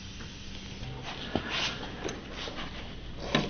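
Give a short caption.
Compressed air hissing at a fat bike tire's valve from a compressor's air hose.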